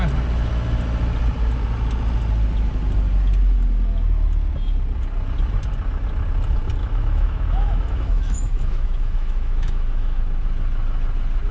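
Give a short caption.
Engine and road noise inside the cabin of a moving taxi van.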